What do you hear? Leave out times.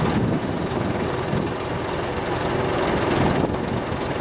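Fordson New Performance Super Major's four-cylinder diesel engine running steadily while the tractor ploughs, heard close up from the tractor.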